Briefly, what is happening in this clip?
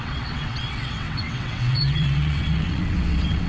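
Many small birds chirping and calling continuously over a steady outdoor hum, as a murmuration flock flies overhead.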